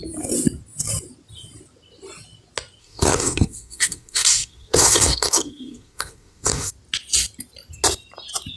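Kitchen knife cutting through a rolled dough log and striking a wooden board: a series of sharp knocks and short scraping cuts, loudest and most frequent between about three and seven seconds in.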